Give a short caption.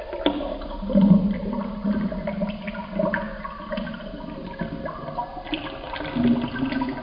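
Water poured in a thin stream into a tall glass tumbler, splashing and gurgling, slowed down; the pitch of the filling glass climbs slowly as the water level rises.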